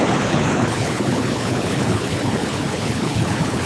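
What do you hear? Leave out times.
Rushing brown floodwater with heavy rain.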